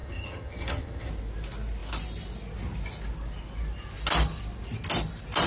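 Light metallic clicking of a small hand tool against the needles of a domestic knitting machine's needle bed as stitches are worked by hand. Three sharper clicks come close together in the second half.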